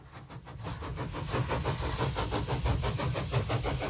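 A steam engine running, a quick even beat of about seven strokes a second over a low rumble, fading in from silence.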